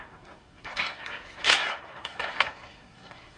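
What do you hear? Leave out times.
Clear protective plastic film being peeled off a large pen-display screen and handled as a loose sheet: crackling and rustling with several sharp snaps at irregular moments.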